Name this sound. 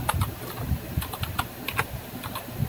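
keyboard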